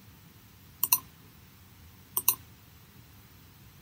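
Two faint computer mouse clicks, each a quick double tick of button press and release. The first comes about a second in and the second just over a second later, against near silence.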